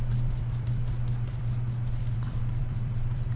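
Steady low electrical hum from the recording setup, with faint scratchy rubbing over it as the pointer is worked across the desk.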